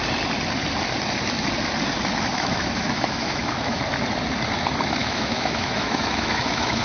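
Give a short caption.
Water jets of a fountain splashing into its basin, a steady noise that grows gradually louder as it comes closer.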